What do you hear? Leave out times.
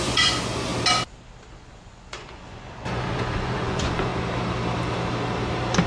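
Snapper frying in butter in a pan, sizzling steadily over a low hum, with a few light clinks of a utensil.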